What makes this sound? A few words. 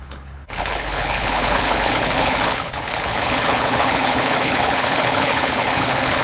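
sewing machine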